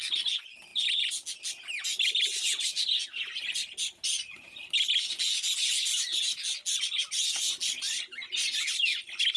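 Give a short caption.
A flock of budgerigars chattering without a break, many high chirps, warbles and squawks overlapping.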